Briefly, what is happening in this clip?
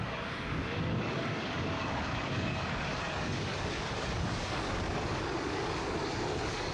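Airbus A220-300 jet airliner on final approach.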